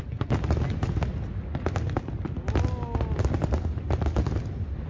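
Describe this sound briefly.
Fireworks display: a continuous barrage of bangs and crackling reports over a steady low rumble.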